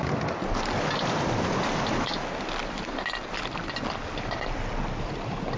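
Beach pebbles crunching and clicking as someone steps and kneels on them, with a few sharper clicks and knocks, over a steady hiss of wind and surf.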